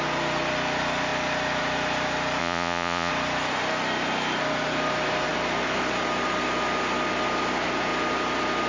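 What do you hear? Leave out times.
Small gasoline engine driving the hydraulic pump of a homemade press brake, running steadily under load with a thin steady whine over it as the press bends half-inch steel plate. It runs without straining.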